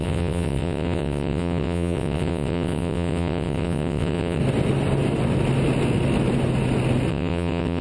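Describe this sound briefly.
Riley 12/4 Special's four-cylinder engine running hard at a steady speed, heard on board under a heavy rush of wind and road noise.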